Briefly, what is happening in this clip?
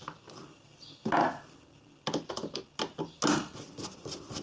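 Small plastic clicks and knocks as the recoil starter's centre retainer and screw are fitted by hand.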